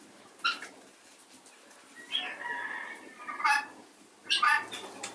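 Helmeted guineafowl calling: short, sharp, harsh calls about a half, three and a half and four and a half seconds in, the last two close together, and a longer scratchy call around two and a half seconds in.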